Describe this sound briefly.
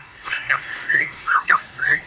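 Superb lyrebird calling in display.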